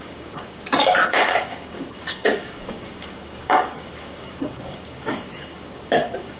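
Coughing and gagging from people chewing a foul-tasting jelly bean, loudest in a short burst about half a second in. A few sharp clinks and knocks of cups and an ice-filled glass on the table come after it.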